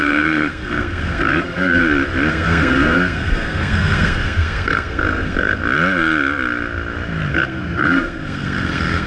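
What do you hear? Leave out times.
Motocross bike engine revving up and down again and again as the rider accelerates out of corners and over jumps, heard close from a helmet-mounted camera.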